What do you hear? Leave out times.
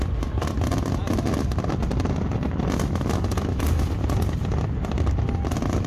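Aerial fireworks display: many shells bursting and crackling in quick, overlapping succession, with no break, over a deep rumble.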